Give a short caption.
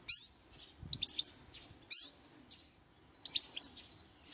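Grey-headed goldfinch singing.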